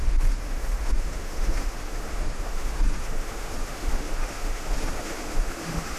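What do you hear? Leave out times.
A small creek rushing and gurgling as it flows into a river.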